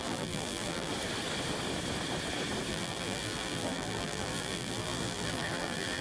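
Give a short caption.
Steady rushing noise of wind and wet road from a bicycle-mounted camera riding through rain, with a faint steady high whine running through it.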